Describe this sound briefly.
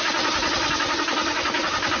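Electric wood lathe running steadily with a coconut palm wood turning spinning on it, its motor humming under the hiss of sandpaper held against the spinning wood.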